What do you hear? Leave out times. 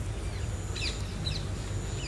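Small birds chirping.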